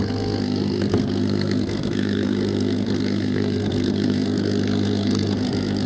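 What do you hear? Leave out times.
P-51D Mustang's Packard Merlin V-12 piston engine idling steadily on the ground, its pitch and level unchanged throughout.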